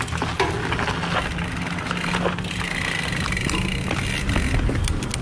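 Road bicycle setting off, heard from a handlebar-mounted camera: scattered clicks and rattles from the bike over a low road and wind rumble. The rumble grows louder near the end as the bike picks up speed.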